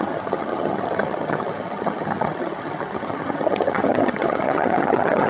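Domestic pigeons cooing in an aviary, faint at first and louder over the last two seconds. A few sharp clicks are heard along with the cooing.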